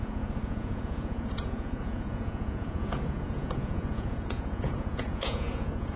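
Steady low hum with a handful of short, sharp taps and slaps from hands striking each other and the body while signing in sign language, the loudest about five seconds in.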